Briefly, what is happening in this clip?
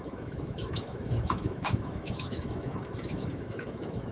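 Scattered light clicks and taps from a laptop keyboard and mouse over a steady low room hum.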